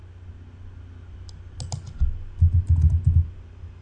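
A short run of keystrokes on a computer keyboard, typing the word "foot" into a search box. The keys start about a third of the way in and come quickly for about two seconds.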